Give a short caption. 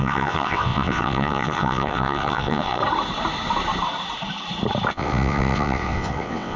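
Heard underwater: a scuba diver's regulator breathing and exhaled bubbles gurgling and rushing, with a couple of brief lulls.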